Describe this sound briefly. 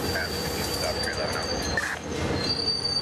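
Amtrak passenger coaches rolling past at low speed as the train pulls into a station, a steady rumble of wheels on rail.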